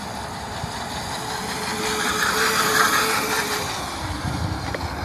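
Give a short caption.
Small children's dirt bike passing close by: its motor whine grows louder.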